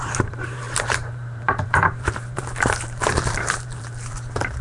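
The wrapper being cut and torn open on a sealed box of baseball cards: irregular crinkling and crackling with a few sharp snaps.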